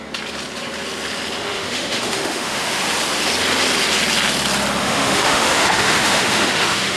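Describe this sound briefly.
Opel Combo Cargo 4x4 van driving past on a muddy track: its 130 hp diesel engine running under a steady hum, and its tyres churning and splashing through mud and puddles.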